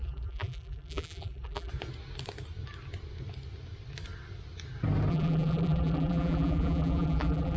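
Oak firewood crackling and snapping with sharp irregular pops in a clay wood-fired stove. About five seconds in, a louder, steady low hum starts abruptly and covers the crackle.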